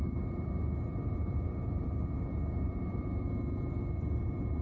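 Helicopter in flight heard from inside the cabin: loud, steady engine and rotor noise heavy in the low end, with several steady high whining tones over it.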